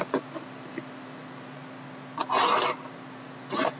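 Hands handling a sealed cardboard trading-card box and its loose plastic shrink wrap. There are a few light clicks and taps at the start, a short crinkling rustle about two and a half seconds in, and another couple of clicks near the end.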